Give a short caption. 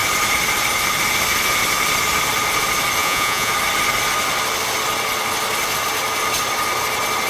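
Vertical bandsaw running with a steady whine while its blade cuts through a brass block to part off a machined piece.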